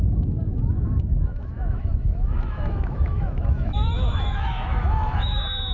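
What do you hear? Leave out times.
Touchline sound of a youth football match: scattered shouts from players and spectators over a constant low rumble.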